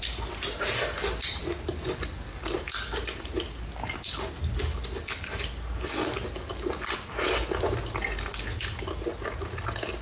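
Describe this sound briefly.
Chewing and lip smacking while eating chili-oil malatang with chopsticks: irregular wet smacks and clicks that keep coming throughout.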